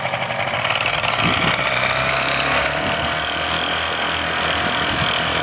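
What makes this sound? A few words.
paramotor engine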